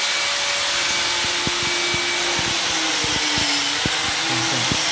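Corded electric drill-driver running in short spurts with a steady whine, with clicks and taps of work on the cabinet, over a constant hiss.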